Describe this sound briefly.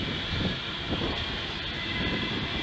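Double-stack container freight train rolling past: a steady rumble and hiss of wheels on rail, with irregular clanks from the passing cars.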